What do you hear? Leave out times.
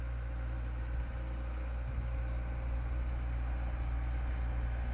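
Volvo L35B compact wheel loader's diesel engine running steadily as the loader drives across the grass toward the listener, growing gradually louder as it comes closer.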